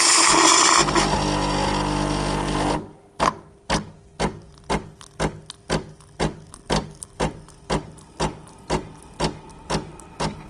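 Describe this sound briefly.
Nespresso Lattissima Touch running its milk-circuit cleaning cycle: a loud hiss of steam and water through the milk spout.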